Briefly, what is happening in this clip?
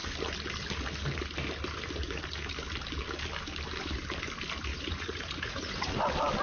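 Steady trickle of water running into a farm water trough.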